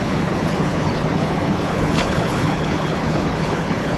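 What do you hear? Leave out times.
Electric-hauled passenger train of Corail carriages rolling away out of the station: an even wheel-and-rail rumble over a steady low hum, fading slowly as it goes, with a few light clicks from the track.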